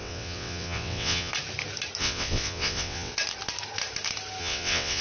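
Mustard seeds sizzling in hot oil in a frying pan and starting to pop, with sharp pops coming thicker from about a second in as the seeds begin to splutter.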